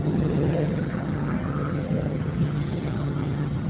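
A car engine running under power as the car drifts around a packed-snow course, heard from a distance as a steady drone.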